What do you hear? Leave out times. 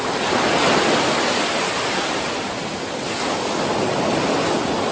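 Ocean surf breaking on a sandy beach.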